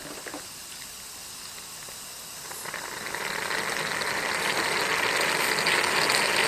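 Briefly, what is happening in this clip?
Mignon 2 Tazze cast-aluminium stove-top espresso maker hissing and gurgling as brewed coffee and steam spurt from its spout into the cup.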